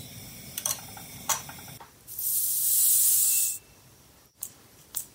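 Liquid heating in a glass beaker over a gas stove burner: a low rumble with two sharp clinks. Then comes a loud hiss lasting about a second and a half, the loudest sound, and a couple of faint clicks near the end.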